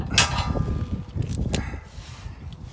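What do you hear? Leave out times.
Scattered metallic clicks and knocks from hands and tools working at a steel skid plate under a Jeep.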